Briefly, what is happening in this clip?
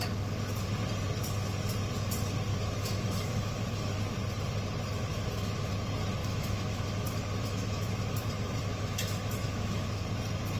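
Steady low machine hum, like a fan or motor running, with faint ticks now and then.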